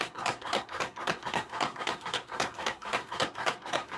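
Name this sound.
power hammer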